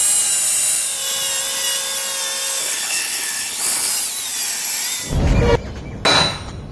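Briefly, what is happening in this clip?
Angle grinder with an abrasive cut-off disc cutting through a rusty steel rail section.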